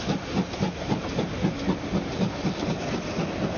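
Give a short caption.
Steam locomotive starting a train: a steady loud hiss of steam.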